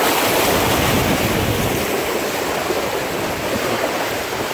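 Steady rushing of lake waves washing against a rocky shore, with some wind, easing off slightly toward the end.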